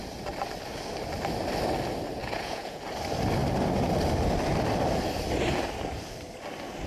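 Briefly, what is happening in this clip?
Rushing wind buffeting the microphone of a skier's action camera during a downhill run, swelling and fading several times as speed changes, with the skis scraping over the packed snow beneath it.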